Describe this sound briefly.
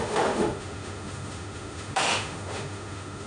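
Kitchen handling sounds: bottles and utensils picked up and set down on the worktop, about seven separate knocks and clunks.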